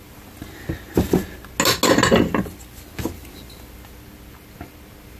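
A few sharp clicks, then a short clatter of small hard objects knocking together about two seconds in, and one more click a second later: a soldered circuit board and small hand tools being handled and set down on a workbench.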